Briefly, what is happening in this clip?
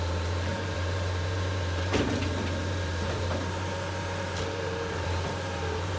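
Caterpillar skid steer loader's diesel engine running and working under changing load, its low note stepping up and down, with occasional metal clanks.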